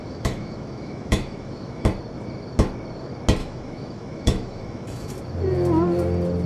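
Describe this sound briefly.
A brass horn knocking on paving stones as it hops along.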